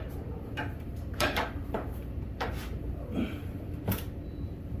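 Irregular light clicks and knocks from a power cord and plug being handled and plugged in, over a low steady hum. The sharpest click comes about four seconds in.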